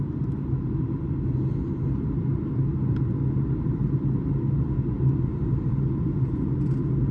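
Cabin noise inside a Boeing 737 airliner in flight: the steady low drone of the jet engines and rushing air, with a faint high tone held throughout.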